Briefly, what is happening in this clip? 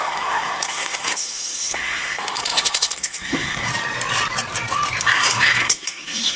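Electric arc welding on a steel piece clamped in a vise.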